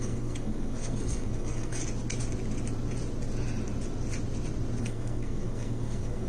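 Glitter foam sheet strips being handled and pulled tight into a knot: scattered soft rustles and small clicks of foam rubbing on foam, over a steady low hum.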